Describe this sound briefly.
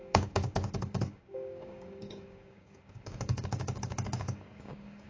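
Asus TUF FX505DU laptop keyboard being typed on and mashed rapidly around the WASD keys.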